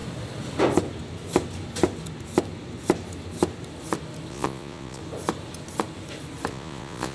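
Kitchen knife slicing vegetables, each stroke knocking sharply on the cutting board, about two strokes a second, over a steady low hum.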